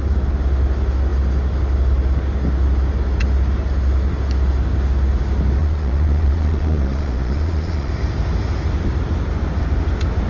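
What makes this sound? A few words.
tugboat engine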